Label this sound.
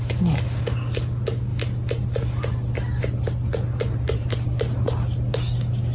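taps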